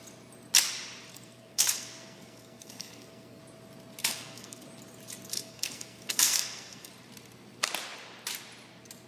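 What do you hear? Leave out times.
Drill rifles slapped, spun and caught, with boots stamping on a hard floor, during a silent rifle drill: dozens of sharp cracks and clacks at uneven spacing, each with a short echo from the hard-walled hall.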